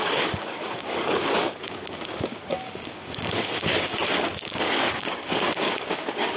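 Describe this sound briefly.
Close rustling and crinkling with many scattered light clicks and knocks.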